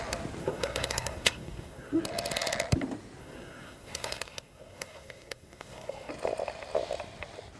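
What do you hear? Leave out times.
Old baitcasting fishing reel clicking in bursts of rapid ticks as a hooked fish is played and reeled in.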